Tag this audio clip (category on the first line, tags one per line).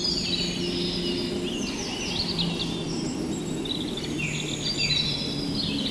Soundscapes > Nature
alice-holt-forest
Dendrophone
modified-soundscape
sound-installation
soundscape